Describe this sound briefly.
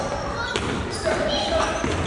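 Game sounds of youth basketball on a hardwood gym floor: the ball bouncing, sneakers squeaking and indistinct shouts and chatter from players and spectators, all echoing in the hall.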